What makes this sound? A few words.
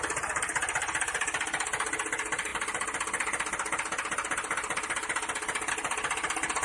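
engine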